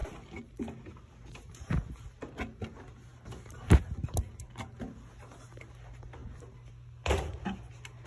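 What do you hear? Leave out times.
Irregular knocks and thumps of someone climbing a short ladder with a phone in hand.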